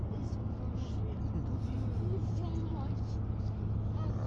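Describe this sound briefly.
Steady low road and engine rumble inside the cabin of a moving stretch limousine, with voices chattering now and then over it.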